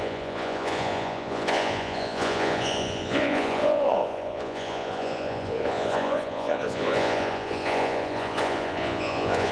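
Squash ball struck by rackets and hitting the court walls: sharp cracks spaced irregularly, several in the second half, with rubber-soled court shoes squeaking on the wooden floor around the middle.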